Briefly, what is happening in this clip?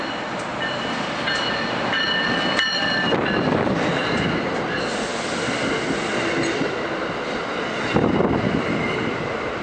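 Amtrak Northeast Regional passenger train passing close at speed: a continuous rush of wheels on rail, with high, thin wheel-squeal tones and a few sharp knocks over the rail joints.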